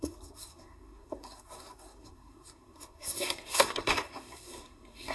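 Pencil and paper handling: faint scratches and clicks, then louder rustling of a sheet of drawing paper as it is moved close to the microphone, from about two and a half seconds in and again near the end.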